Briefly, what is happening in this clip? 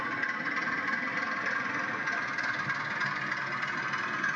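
H0-scale model train running on the layout: a steady rattle and hiss of motor and wheels on the track.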